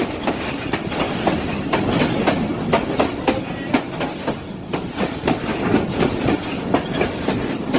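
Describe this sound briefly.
Allama Iqbal Express passenger coach running along the track, heard from an open coach window: wheels clacking over rail joints again and again over a steady rumble.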